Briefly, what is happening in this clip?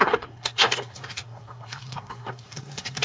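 Scattered metallic clinks and chain rattles from a shop engine hoist as it swings and lowers an engine and transmission on its chain.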